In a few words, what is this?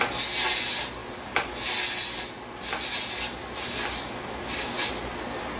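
hair clippers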